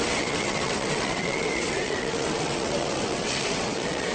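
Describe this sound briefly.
Typhoon wind rushing steadily outside, heard from inside a building's lobby, with a thin high whistle that comes and goes.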